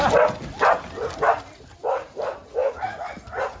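A dog barking repeatedly, about three barks a second, growing fainter after the first second.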